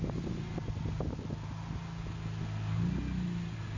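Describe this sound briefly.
BMW E46 M3's S54 straight-six idling through a Solid Design titanium aftermarket muffler, with a few short throttle blips whose pitch rises and falls.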